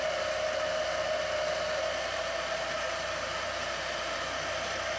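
Chicago Electric portable band saw running steadily while cutting a piece of steel: a constant motor whine with the hiss of the blade. The pitch drops slightly about two seconds in as the blade takes the load.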